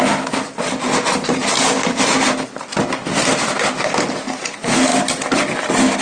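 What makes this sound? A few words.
fabric cover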